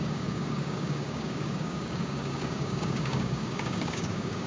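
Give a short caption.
Steady engine and tyre noise heard inside the cab of a 2007 Dodge four-wheel-drive truck driving on snow-covered roads.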